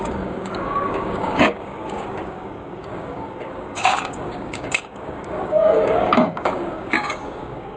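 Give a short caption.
Stainless steel kitchen bowls, cups and a spoon clinking and knocking against each other and the counter in several separate knocks.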